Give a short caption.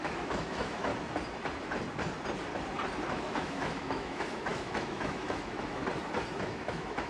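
Open-top freight wagons rolling past close by, a continuous rushing clatter of wheels over the rails.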